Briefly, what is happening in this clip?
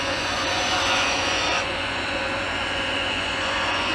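Wood lathe spinning a maple blank while a hand-held turning tool cuts into it: a steady rasp of wood being shaved over the machine's hum.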